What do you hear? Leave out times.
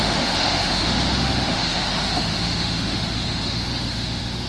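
1986 Jeep Grand Wagoneer's carbureted AMC 360 V8 driving away over a muddy track.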